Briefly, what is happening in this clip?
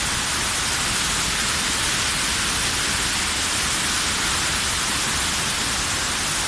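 Small river cascade rushing over boulders: a steady, dense roar of white water tumbling through a rocky channel.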